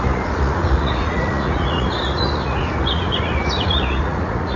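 Outdoor ambience of small birds chirping and warbling over a steady background rush of noise, with the bird calls busiest in the middle.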